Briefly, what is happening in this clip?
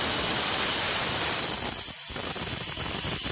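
Grinder with a diamond disc cutting into stone, running loud and steady with a high whine.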